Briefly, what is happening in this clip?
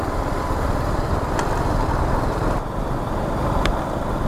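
Single-cylinder engine of a BMW G310 GS motorcycle running on the move, with steady road and wind noise.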